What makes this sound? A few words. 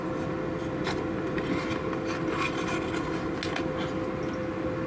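handling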